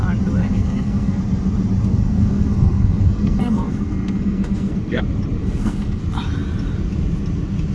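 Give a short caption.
Car road noise heard from inside the cabin: a steady low rumble of tyres and engine with a constant hum while the car drives along.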